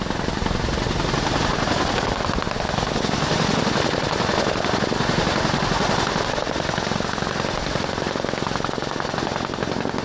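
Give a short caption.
Boeing CH-47 Chinook's tandem three-blade rotors turning, with a rapid blade chop over the running of its two Lycoming T55 turboshaft engines.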